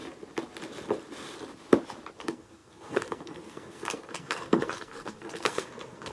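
Cardboard toy box and its packaging being pulled and worked apart by hand: irregular crinkling, rustling and small snaps, with a sharper snap about one and a half seconds in.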